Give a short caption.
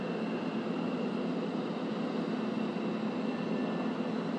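Jet aircraft noise over a run of cuts.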